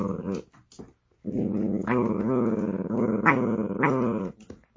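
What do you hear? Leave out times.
Italian greyhound play-growling while tugging a plush toy, a rumbling growl that wavers up and down in pitch. It comes in three bouts.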